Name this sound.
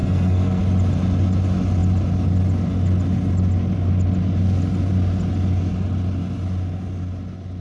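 combine harvester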